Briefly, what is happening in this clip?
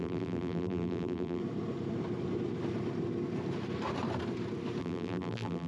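Boat's outboard motor running steadily at low revs.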